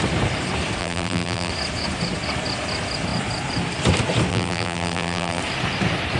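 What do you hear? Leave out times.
A car driving along a wet, uneven road: steady road and engine noise with several sharp thumps as it goes over bumps.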